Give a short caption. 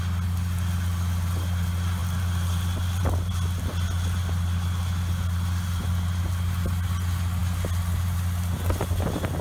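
John Deere 9400 four-wheel-drive tractor's Cummins N14 six-cylinder diesel running steadily under load while pulling a wide tine harrow: a constant low drone.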